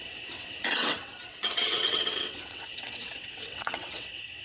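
A spatula stirring plum chutney as it simmers in a steel pot over a steady low sizzle. There is a sharp knock against the pot about a second in, followed by a longer scrape.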